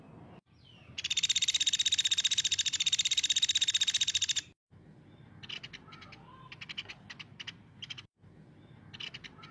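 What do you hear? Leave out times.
Caladi, a small Indonesian woodpecker, calling in full voice.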